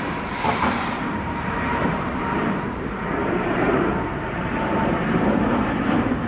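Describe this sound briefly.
Boeing 777 jet airliner climbing out after takeoff, the rumble of its twin jet engines building steadily louder as it nears.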